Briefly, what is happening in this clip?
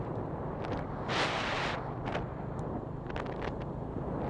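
Motorcycle engine running steadily while riding, almost buried under wind rushing over the microphone.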